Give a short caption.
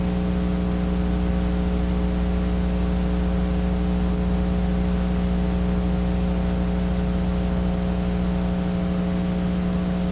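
Steady electrical mains hum with a layer of hiss, unchanging throughout, with no game or crowd sound audible above it.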